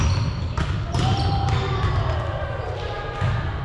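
Volleyball being played in a large gym: several sharp hits of hands and forearms on the ball, ringing off the hall's walls, over a steady low rumble.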